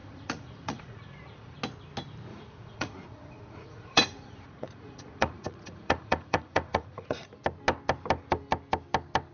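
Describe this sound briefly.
Cleaver chopping garlic on a thick round wooden chopping board: a few scattered knocks.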